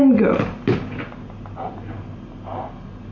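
Spoken "go" to start a drawing timer, followed by a sharp click, then faint short scratches of a pen on paper, about once a second, as drawing begins.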